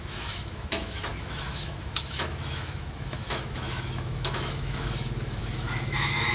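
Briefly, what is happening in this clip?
Metal spoons clink sharply against ceramic bowls and a steel basin as coloured agar jelly mixture is scooped and poured, over a steady low hum.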